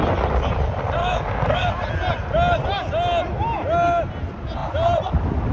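Players' voices shouting short calls across a soccer pitch, a run of about ten brief raised calls between about one and five seconds in, over a low rumble of wind on the microphone.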